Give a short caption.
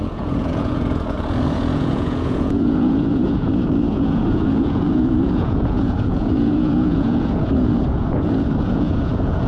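Enduro motorcycle engine running under way, its pitch rising and falling over and over as the throttle is opened and closed.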